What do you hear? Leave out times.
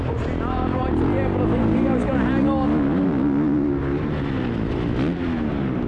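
Honda CRF450R motocross bike's single-cylinder four-stroke engine heard from the rider's helmet camera, its revs rising and falling at part throttle over wind noise on the microphone.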